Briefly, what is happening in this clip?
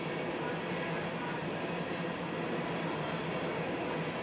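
Freight train hopper cars rolling past at a steady speed: a continuous loud rumble and rattle of steel wheels on the rails.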